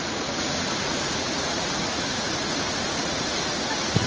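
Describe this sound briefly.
Floodwater rushing in a steady, loud torrent down a street and over a small spillway.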